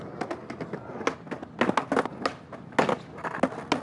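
Skateboard rolling on concrete paving, then sharp clacks of the board being popped, flipped and landed in flatground tricks, several in quick succession from about two seconds in.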